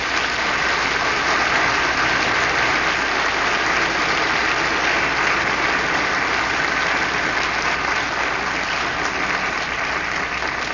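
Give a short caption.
A hall full of delegates applauding.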